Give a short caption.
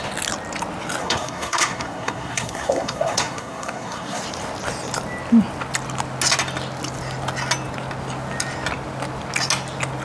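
Close-miked mouth sounds of eating crispy-skinned fried chicken: biting and chewing, with sharp crunches and clicks at uneven intervals.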